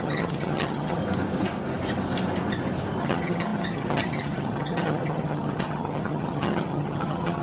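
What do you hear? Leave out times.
Rail wagons rolling along track, the wheels clattering steadily over the rails.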